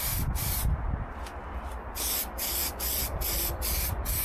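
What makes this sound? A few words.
spray can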